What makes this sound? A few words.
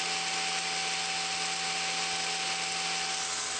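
cooling fan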